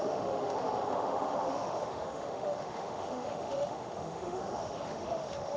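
Insects chirping in short trains of rapid, evenly spaced pulses, heard a few times over a steady background hiss and murmur.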